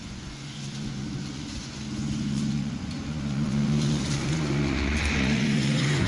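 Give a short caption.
Road traffic: motor vehicle engines running and passing.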